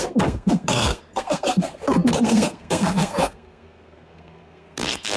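A quick run of short, raspy, fart-like noises for about four seconds. After a pause, a brief wavering pitched sound comes near the end.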